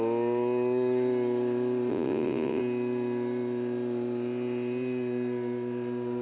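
A single long, low drone held steadily at one pitch, easing off slightly in level.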